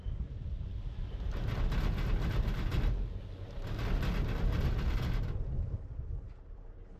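Gondola cabin riding the haul rope, with a low rumble throughout. From about one and a half seconds in, the cabin's grip runs over the pylon's roller sheaves, a louder rattling rumble that lasts about four seconds and then dies back down.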